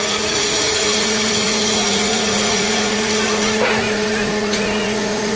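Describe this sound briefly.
Electric wood lathe running with a steady motor hum while a hand turning tool cuts a spinning wooden column, giving a continuous scraping hiss.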